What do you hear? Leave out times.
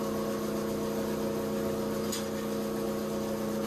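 A kitchen knife being ground on a motor-driven rotating whetstone.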